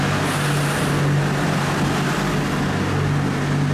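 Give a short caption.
Double-deck RER electric commuter train moving slowly alongside the platform, its electric traction equipment giving a steady low droning hum that swells and eases.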